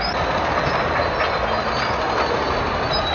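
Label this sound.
bulldozer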